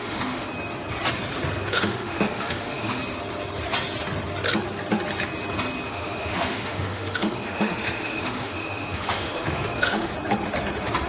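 Automatic soft tube filling and sealing machine running: a steady mechanical clatter with sharp clacks every second or so as it cycles, and a faint high whine that comes and goes.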